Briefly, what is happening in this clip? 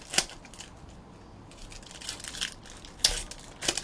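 Foil trading-card pack wrappers being torn open and crinkled in the hands, in short irregular bursts with sharp crackles.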